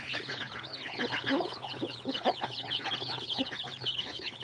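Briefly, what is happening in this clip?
A crowd of chicks peeping continuously in a dense high chorus, with short lower clucks from a hen now and then.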